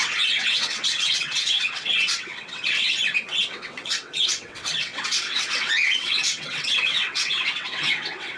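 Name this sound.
birds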